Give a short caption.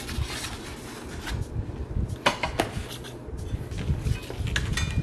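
Unpacking handling noise: foam packing rubbing and a few light knocks and clicks as the stainless steel roaster base and its parts are lifted and moved on the table.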